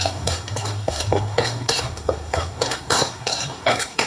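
Metal spoon stirring a thick seasoning paste in a ceramic bowl, clinking against the bowl's sides in quick, irregular clicks, several a second, over a low steady hum.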